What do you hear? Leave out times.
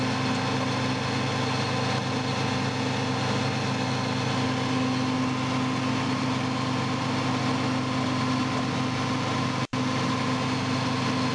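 Armoured personnel carrier's engine running with a steady drone, heard from inside the troop compartment.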